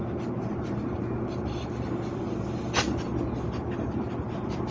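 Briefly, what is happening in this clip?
A small dog sniffing close up at a person's skin: faint, quick, scratchy sniffs.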